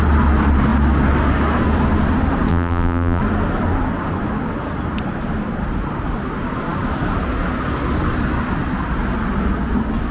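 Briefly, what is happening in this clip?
City street traffic noise, with a motor vehicle passing close.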